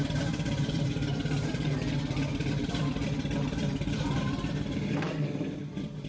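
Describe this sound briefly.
Classic Ford Mustang fastback's engine running at a steady idle, its exhaust note even, without revs.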